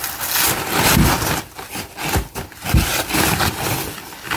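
Plastic packaging bag rustling and crinkling as it is cut with scissors and pulled open, with two dull thumps, about a second in and again about three seconds in.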